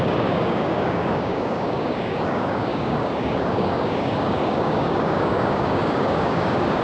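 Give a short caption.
Spring floodwater pouring through the open spillway gates of a hydroelectric dam.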